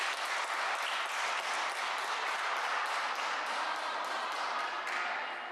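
Crowd of spectators clapping and cheering in a sports hall at the end of a volleyball rally, the applause dying away about four and a half seconds in.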